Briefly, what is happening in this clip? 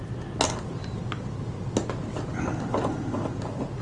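Irregular small metallic clicks and taps as a small screwdriver works the top-plate screws of a Kodak Retina IIIc camera body and its metal parts are handled.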